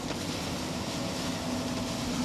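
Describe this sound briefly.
Twin outboard motors of a rigid-hull inflatable boat running at speed, with the rush of the hull and spray through the water, growing steadily louder as the boat closes in.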